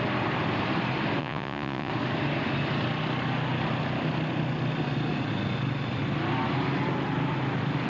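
Quad (ATV) engines running, a steady drone whose pitch wavers slightly and shifts about six seconds in.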